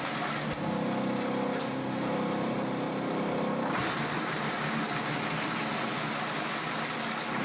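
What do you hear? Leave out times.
Model CS 5 electric single-shaft shredder running steadily while it shreds waste rubber inner tubes: a continuous loud mechanical grinding over a motor hum.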